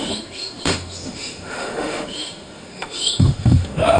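A thick plastic bag of paydirt crinkles and rustles as it is handled, with a sharp click about a second in. Near the end come several heavy thumps as the bag of dirt is set down on kitchen scales.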